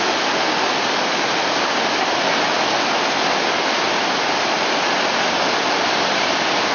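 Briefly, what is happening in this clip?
Floodwater rushing and churning through a breach in a washed-out earthen bridge road, a steady, unbroken rush of falling water.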